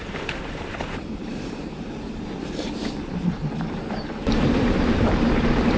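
Mountain bike's Maxxis Forekaster knobby tyres rolling over a gravel and dirt track, with small gravel clicks in the first second and wind rumble on the microphone. About four and a half seconds in the noise jumps abruptly to a louder, steady rolling rumble with a low hum.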